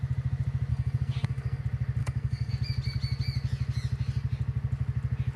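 TVS Ntorq 125 scooter's single-cylinder engine idling steadily, with an even, rapid pulse of about a dozen beats a second.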